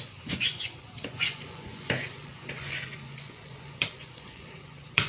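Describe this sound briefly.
Metal fork clinking and scraping on a ceramic plate while eating instant noodles, in many sharp clicks. Between them come short slurping and chewing noises.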